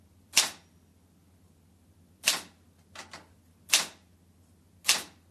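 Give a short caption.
Manual typewriter typed slowly with two fingers, heard from about four metres away.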